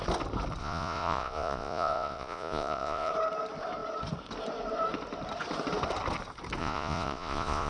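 Mountain bike riding fast down a rough dirt trail: tyres rolling over dirt, roots and rocks, with the bike clattering and rattling over the bumps and a steady buzz underneath.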